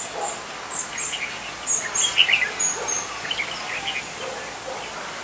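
Red-whiskered bulbuls calling: a run of short, high chirps in the first two seconds, then louder warbling whistled phrases through the middle, loudest about two and a half seconds in.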